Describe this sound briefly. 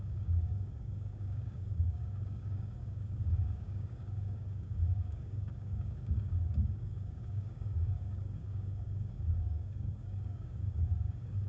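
Gusty hurricane wind and rain heard from inside a car cabin as a low, uneven rumble. Windshield wipers sweep across the wet glass.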